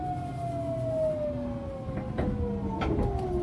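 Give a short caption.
Fukuoka City Subway 2000-series train braking for a station, heard from on board: the traction motor whine falls steadily in pitch, with a few clunks.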